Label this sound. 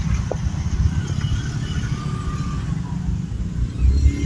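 motor scooter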